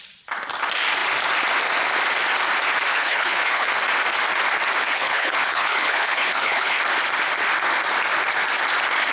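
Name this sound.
applause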